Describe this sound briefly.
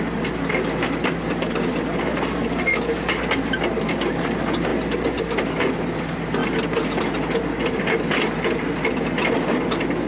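A 15-inch gauge miniature railway train's carriages running along the track: a steady rumble of wheels on rail with frequent irregular clicks and clatter, over a continuous low hum.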